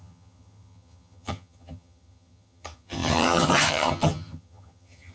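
Fiskars paper trimmer's blade slid along its rail, cutting a strip off a sheet of cardstock: a rasping cut of about a second, a little past the middle, ending in a knock as the blade stops. A few light clicks come before it as the card is set.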